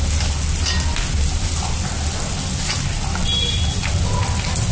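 Soft wet patter and drips from handfuls of soaked puffed rice being squeezed out by hand, with a few light ticks, over a low steady hum.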